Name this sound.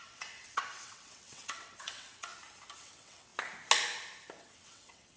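knocks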